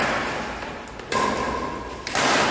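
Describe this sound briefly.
Badminton rackets striking a shuttlecock in a rally.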